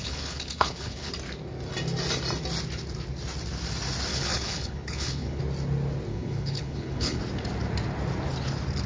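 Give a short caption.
Irregular small clicks, taps and scrapes of litter tongs working against a concrete drain gutter, with the rustle of a plastic bag and leaf debris as rubbish is picked out and dropped in, over a low steady hum.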